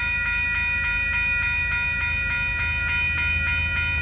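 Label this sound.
crossing bell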